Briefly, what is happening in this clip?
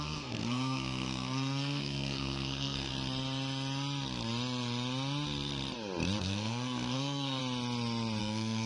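Stihl MS 440 two-stroke chainsaw at full throttle cutting into a durian tree trunk, its engine pitch dipping and recovering several times as the chain bites into the wood.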